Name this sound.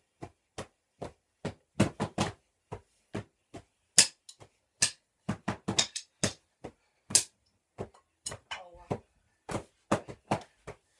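drumsticks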